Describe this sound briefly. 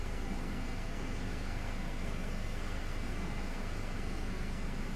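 Steady low drone of an idling engine with a constant hiss over it, unchanging throughout.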